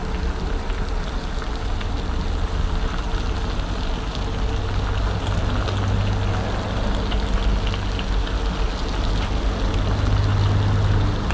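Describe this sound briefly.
Beef bacon sizzling steadily on a hot Blackstone flat-top griddle, with a low steady hum underneath.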